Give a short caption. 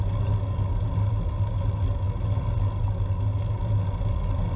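Steady low rumble of wind and tyre noise picked up by a bike-mounted action camera as a road bike climbs on tarmac, with a faint steady whine above it.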